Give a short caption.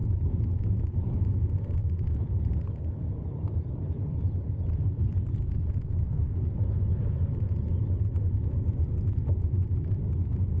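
Steady low rumble of wind buffeting the microphone of a camera riding along on a moving bicycle.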